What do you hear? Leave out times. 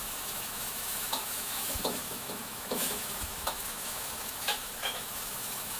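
Broth boiling hard in a wok over high heat: a steady sizzling hiss.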